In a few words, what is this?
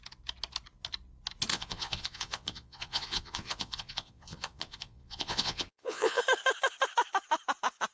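keyboard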